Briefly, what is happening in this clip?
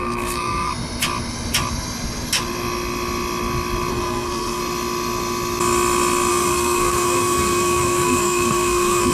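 Samsung 8-pyeong wall-mount air conditioner outdoor unit running: compressor and fan motor humming.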